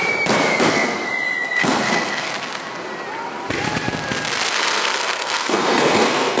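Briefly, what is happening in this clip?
Aerial fireworks display.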